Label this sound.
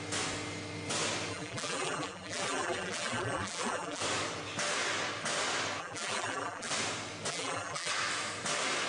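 clamping press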